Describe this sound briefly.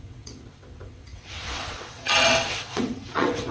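Handling noises as a servo motor's plastic control box is worked into its metal mounting bracket.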